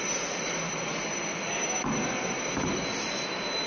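A heavy steel sledge hammer head knocked down onto a hard floor: one sharp clunk about two seconds in and a lighter knock just after, over steady background noise.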